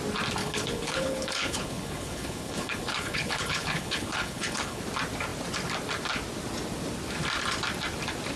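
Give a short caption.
A cat crunching dry kibble: faint, irregular crisp clicks in quick clusters, with short pauses between mouthfuls.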